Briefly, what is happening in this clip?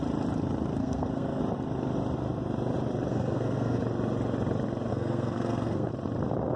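Four-wheeler (ATV) engine running steadily while riding, a continuous motor drone.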